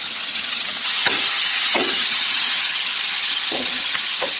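Sliced bell peppers and onion sizzling in a hot cast-iron skillet, a steady frying hiss. A few sharp clicks come from the stirring utensil against the pan.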